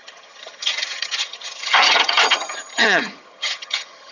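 Small steel bolts and nuts clinking together as they are handled out of a plastic bag, with the bag rustling. The loudest clink, with a brief metallic ring, comes about two seconds in.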